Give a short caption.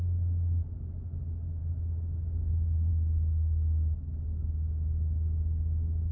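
Inside the cabin, the 2006 Honda Civic Si's K20Z3 four-cylinder engine and the tyres make a steady low drone while the car drives.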